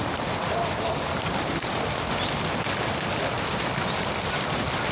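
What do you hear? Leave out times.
Several horses moving over a sand arena: soft, muffled hoofbeats mixed into a steady noise, with a few faint clicks.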